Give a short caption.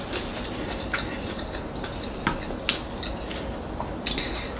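A person chewing and eating by hand, with scattered small crunches and clicks as salad greens and rice are picked up with the fingers.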